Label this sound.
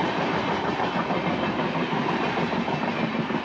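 passenger train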